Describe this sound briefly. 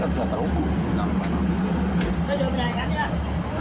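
Steady low hum of a diesel train's engine idling at the platform, heard from inside the carriage.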